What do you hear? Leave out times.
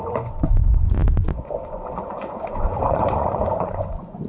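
Muffled underwater sound of water moving against an underwater camera near the surface: an uneven low rumbling and sloshing that swells a few times.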